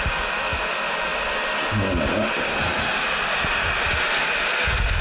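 Electric heat gun blowing hot air steadily onto freshly applied setting-type drywall joint compound to speed its cure, with a low rumble near the end.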